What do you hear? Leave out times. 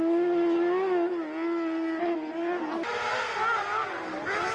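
Kart cross buggies' high-revving motorcycle engines racing flat out, revving to around 16,000 rpm. The engine note climbs and drops with throttle and gear changes.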